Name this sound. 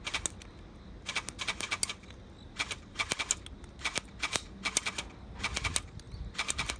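airsoft gun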